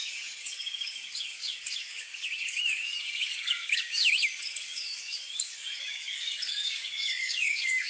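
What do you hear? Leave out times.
Many birds chirping and whistling at once: a steady chorus of short, overlapping calls and quick pitch glides, denser in a few places.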